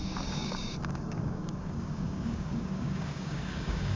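Passenger lift car running with a steady low rumble, heard from inside the car as it arrives at the floor. A faint high hiss cuts off about a second in, and a few faint clicks come early on.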